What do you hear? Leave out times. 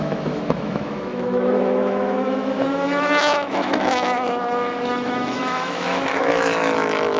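Historic GT2 racing cars, Porsche 911-based 993 GT2 and 996 GT3 RSR among them, running past one after another at full speed, engines revving up and down through the gears.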